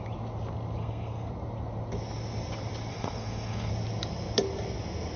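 Gas starts hissing steadily from a canister camping stove's burner about one and a half seconds in as the valve is opened. Near the end a knife is scraped down a ferro rod about three times, and the sparks light the gas.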